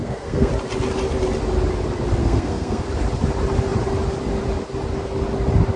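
Wind buffeting the microphone with a gusty low rumble, over a steady mechanical hum.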